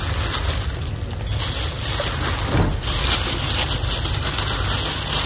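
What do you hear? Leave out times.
Macaque biting and chewing a ripe, juicy mango, with wet smacking and squelching of the soft flesh, over a steady high-pitched whine.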